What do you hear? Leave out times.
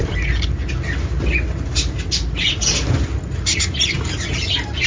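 Budgies chirping and chattering in quick runs of short, high chirps, over a steady low hum.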